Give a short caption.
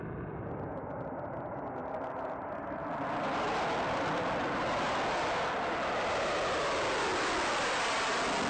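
Jet noise from an F-35 fighter's single Pratt & Whitney F135 turbofan on afterburner as it flies past, a loud rushing sound with a slow sweeping, phasing quality.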